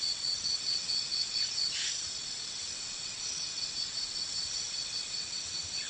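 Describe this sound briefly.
Insects calling.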